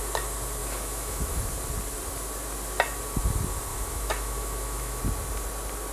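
Puri dough being rolled out with a rolling pin on a round metal rolling board: a few light clicks and soft knocks of the pin and fingers against the metal, over a steady background hum.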